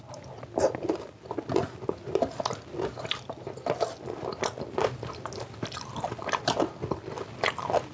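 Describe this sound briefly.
Close-miked chewing and wet mouth sounds of a man eating rice and curry with his hand, with irregular smacks and clicks throughout.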